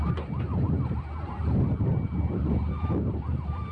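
A fast warbling siren, its pitch rising and falling about four times a second; around three seconds in it breaks into short steady tones. A steady low drone runs beneath it.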